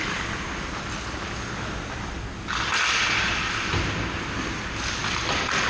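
A skate blade scraping across the ice in a sharp hiss about two and a half seconds in, then fading. Underneath runs the steady low rumble of the ice arena, with a brief sharp click near the end, likely a stick or puck on the ice.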